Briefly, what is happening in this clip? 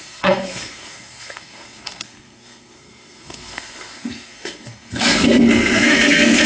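Vintage Kohler toilet being flushed: after a few sharp clicks.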